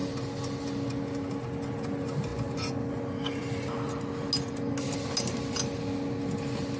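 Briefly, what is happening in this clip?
Scattered metal clicks and clinks of a hand tool on engine fittings as the fuel rail and high-pressure fuel pump are loosened.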